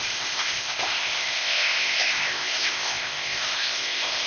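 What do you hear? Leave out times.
Potato sticks sizzling in hot ghee in a steel kadhai while a wooden spatula stirs and tosses them.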